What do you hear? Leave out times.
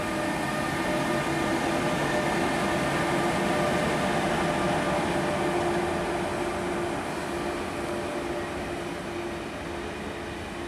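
ÖBB Railjet train hauled by a Taurus electric locomotive rolling through the station, its traction equipment whining in a set of steady tones that rise slightly in pitch as it picks up speed, over the rumble of wheels on the rails.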